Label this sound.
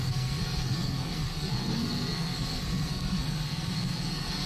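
car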